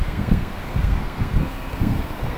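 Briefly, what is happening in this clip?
Wind buffeting the microphone: a loud, uneven low rumble that surges and dips irregularly, with no speech over it.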